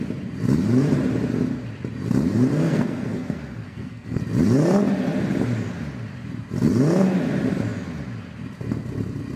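Audi TT RS 2.5 TFSI turbocharged five-cylinder, breathing through a full titanium exhaust, revved in four quick blips that rise and fall, then settling back to idle for the last few seconds.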